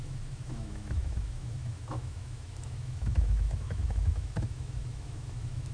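Steady low hum with a few low thumps around the middle and a few sharp clicks.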